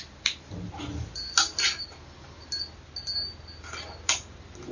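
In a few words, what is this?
clicks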